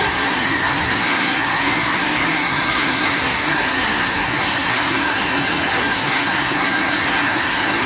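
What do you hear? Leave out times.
Steady rush of air around a glider's cockpit canopy in flight.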